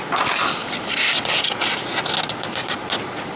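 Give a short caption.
Pages of a printed catalogue being turned by hand: a few papery swishes with light rustling and small ticks of fingers on paper between them.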